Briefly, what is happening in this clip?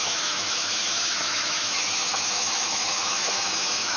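Ingco wet-and-dry vacuum cleaner running steadily, its hose nozzle sucking dirt off a car's bare metal floor pan: an even, unbroken hiss of rushing air.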